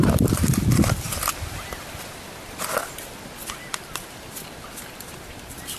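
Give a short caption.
Handling sounds of seasoning a raw chicken in a stainless steel bowl.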